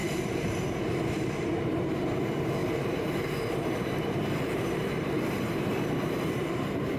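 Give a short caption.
Seoul Subway Line 9 train running between stations, heard from inside the passenger car: a steady rumble of wheels on rail.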